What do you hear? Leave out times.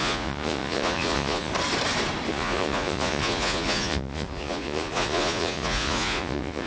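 Freight train of grain hopper cars rolling past close by: steady loud rumble of steel wheels on rail, with the clickety-clack of wheels crossing rail joints.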